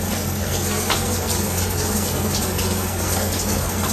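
Shower running: a steady spray of water splashing in a tiled shower stall, with a low steady hum underneath.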